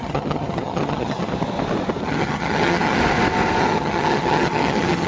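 Road and wind noise in a car driving at highway speed, a dense steady rumble with rapid flutter. About halfway through, a faint steady whine joins it.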